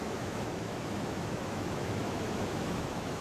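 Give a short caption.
Ocean surf breaking and washing over rocks on the shore, a steady loud rush of noise with no separate crashes.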